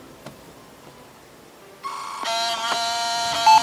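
IBM ThinkPad A30 laptop's internal beeper sounding error beeps on power-up: a short higher tone about two seconds in, then a long steady beep with a brief higher blip near the end. The beeps are the sign that the machine still rejects the RAM fitted to it, or that the laptop is dead.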